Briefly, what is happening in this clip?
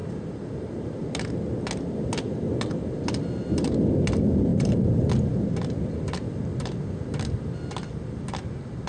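Thunder rumbling in two long rolls.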